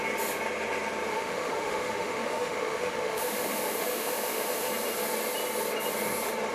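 Hiss of a gravity-feed paint spray gun spraying, strongest for about three seconds from just under three and a half seconds in and in a short burst near the start, over a steady machine hum.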